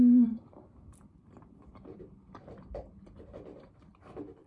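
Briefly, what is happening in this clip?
A woman chewing a mouthful of food with soft wet clicks and crunches.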